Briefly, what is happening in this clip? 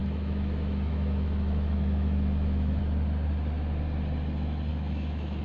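WDM-3A diesel locomotive engine running steadily with a deep, even drone.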